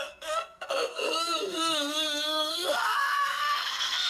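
A man crying out in an exaggerated, wavering wail, after a few short broken sobs. It ends in a breathier, rasping sob.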